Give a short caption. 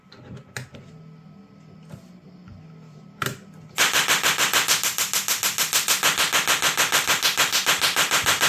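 Small solid-state Tesla coil sparking from its discharge needle.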